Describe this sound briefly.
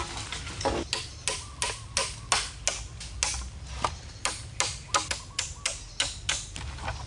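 A blade being knocked into a green bamboo culm to split it lengthwise.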